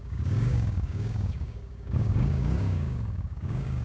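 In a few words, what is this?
motorcycle engine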